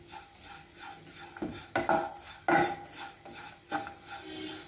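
Wooden spatula stirring and scraping grated coconut, nuts and raisins around a nonstick pan, with a few sharper scrapes around the middle.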